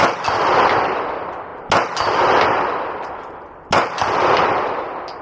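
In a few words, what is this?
pistol gunshot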